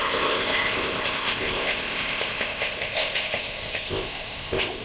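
HO scale model train running past close by: a steady rushing noise with short wheel clicks over the track joints, which come more often in the second half.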